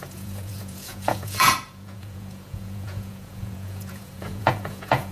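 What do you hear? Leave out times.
Knife slicing a beef roast, its blade knocking and clicking against the board in about ten short, sharp strikes scattered through.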